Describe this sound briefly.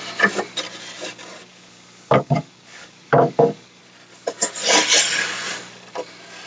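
Hands gripping and turning the hard plastic body shell of a Tamiya Toyota Hilux RC truck, rubbing and scraping in several bursts.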